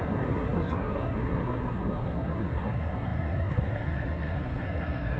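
The four turbofan engines of a BAe 146-100 jet run steadily as it turns and lines up on the runway: an even rumble with a steady whine over it.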